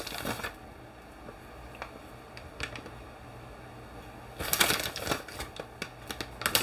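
Rustling, crinkly clicking as shredded cheddar cheese is handled and sprinkled over the pan, in two bursts: one near the start and one from about four and a half seconds in. A low steady hum runs underneath.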